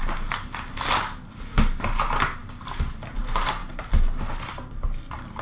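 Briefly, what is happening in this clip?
Hockey card packs being torn open: wrappers tearing and crinkling.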